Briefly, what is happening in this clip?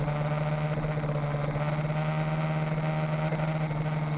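Motorcycle engine running hard through a lap.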